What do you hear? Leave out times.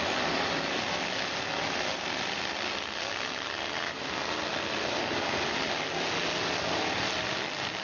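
Many demolition-derby pickup truck engines revving hard together, with occasional bangs of the trucks crashing into each other.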